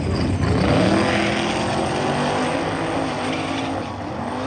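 Two drag cars launching side by side from the starting line and accelerating hard down the strip at full throttle, engine pitch climbing. Loudest about a second in, then fading a little as they pull away.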